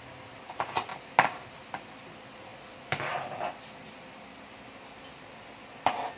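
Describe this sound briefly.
Kitchen knife chopping cooked chicken on a plastic cutting board.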